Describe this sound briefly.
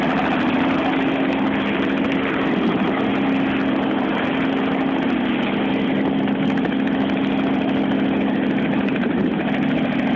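Small helicopter taking off and flying away.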